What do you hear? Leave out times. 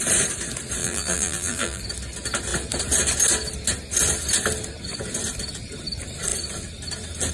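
Crickets chirping steadily in an even, rapid pulse.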